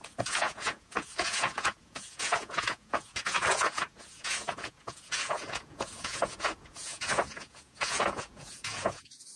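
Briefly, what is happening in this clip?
Irregular rustling, clicks and taps of hands handling and opening toy packaging, plastic and cardboard, in short bursts with brief pauses.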